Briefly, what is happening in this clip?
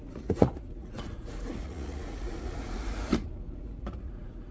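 Cardboard boxes being handled and opened: a run of knocks and taps.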